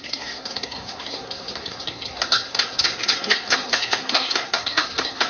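A little cooking oil sizzling in a hot steel wok, with a run of quick crackling ticks, about four or five a second, from about two and a half seconds in.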